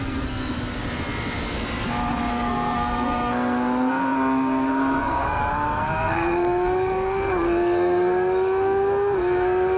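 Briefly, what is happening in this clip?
2020 Kawasaki Ninja ZX-10R's inline-four engine at full track speed, heard on board over steady wind rush. Its pitch falls and holds through the slower corners.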